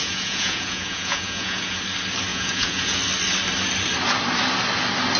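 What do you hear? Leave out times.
Automatic pneumatic drilling machine for wooden handles running: a steady motor hum and hiss-like machine noise.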